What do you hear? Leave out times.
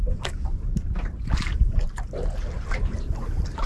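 Sea water lapping and splashing against a small boat's hull in short irregular slaps, over a steady low rumble.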